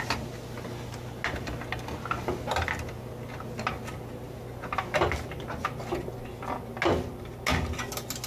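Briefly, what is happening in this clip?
Irregular small clicks, taps and plastic rattles of hands working a tight-fitting connector of the switch membrane (touch pad) cable loose from a gas range's control board, with a steady low hum underneath.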